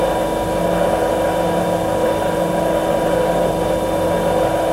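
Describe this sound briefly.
Hydraulic power unit running: a steady machine hum with several steady tones and a faint, regular low pulsing.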